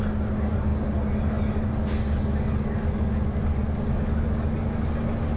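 City bus running steadily at expressway speed, heard from inside the cabin: a continuous engine and road drone with a steady low hum, and a short hiss about two seconds in.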